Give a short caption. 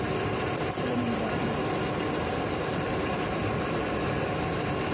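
Team coach's diesel engine idling with a steady hum, under scattered voices of people around the bus.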